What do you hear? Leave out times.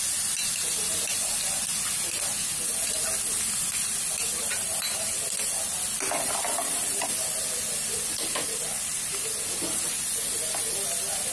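Small anchovies sizzling as they fry in hot oil in a wok, with a spatula stirring them and clicking and scraping against the pan.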